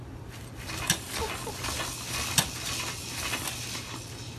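Light clattering and rustling with scattered clicks, two of them sharper: one about a second in and one past the middle. It fades back to a low hum after about four seconds.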